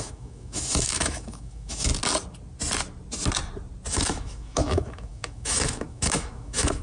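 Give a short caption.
Kinetic sand being cut and scraped with plastic sand tools.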